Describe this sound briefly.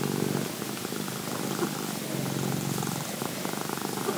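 Persian cat purring steadily.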